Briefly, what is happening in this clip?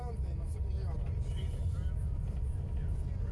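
Car driving on a rough road, heard from inside the cabin: a steady low rumble of engine and tyres.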